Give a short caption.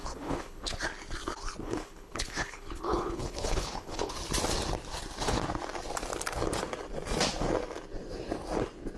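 Big bites of hard, crunchy packed ice being bitten and crushed between the teeth: a dense, unbroken run of sharp crackling crunches.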